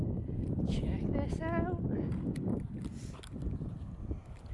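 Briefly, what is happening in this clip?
Wind buffeting the microphone in a heavy low rumble, with the irregular thuds of a walker's footsteps and gear jostling.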